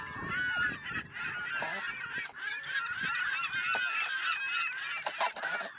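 A flock of geese honking, many calls overlapping, dying away near the end, with a couple of brief sharp noises among them.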